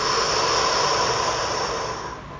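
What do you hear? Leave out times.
A person breathing slowly and deeply.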